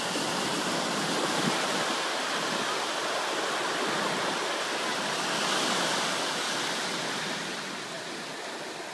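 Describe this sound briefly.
Small Atlantic surf breaking and washing up the sand at the water's edge.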